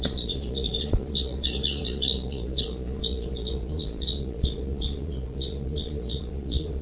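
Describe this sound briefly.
A squirrel chattering in a rapid, continuous stream of short, sharp notes, scolding another squirrel that has found its feeding spot. A steady low hum runs underneath.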